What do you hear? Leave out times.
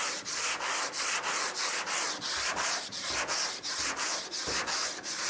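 Cured body filler on a car panel being block-sanded by hand with 80-grit paper on a long sanding block, rough-shaping the filler.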